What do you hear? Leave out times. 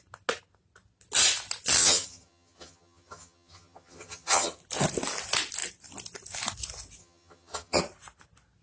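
Plastic packaging on a phone box crinkling and tearing as a seal sticker is peeled and clear plastic film is pulled off.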